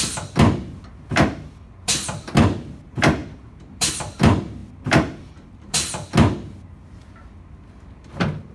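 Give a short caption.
Adjusting table knocking under rapid, rhythmic chiropractic hand thrusts on a patient's back.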